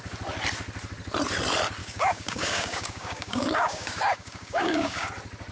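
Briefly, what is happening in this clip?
Dogs holding a feral boar: a scuffle of short, loud animal cries and growls, several of them rising and falling in pitch. An engine idles steadily underneath.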